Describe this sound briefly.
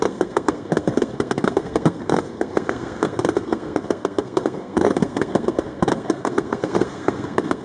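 Aerial fireworks display: a dense, unbroken barrage of shells launching and bursting.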